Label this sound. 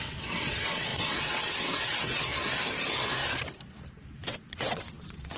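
ice auger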